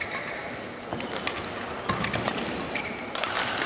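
Badminton rally: sharp racket strikes on the shuttlecock and players' shoes squeaking and scuffing on the court mat, with several quick clicks from about a second in and short high squeaks near the start and end.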